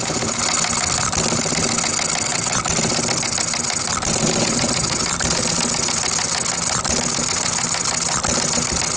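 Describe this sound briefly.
Topsy Turvy inverted hit-and-miss model gas engine running.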